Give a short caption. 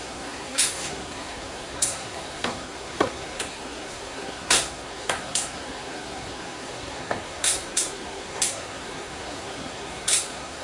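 Hand-squeezed caulk gun clicking sharply and metallically each time its trigger is pumped, singly or in quick runs of two to four, at irregular intervals while caulk is laid along a box's inside seams. A steady hum runs underneath.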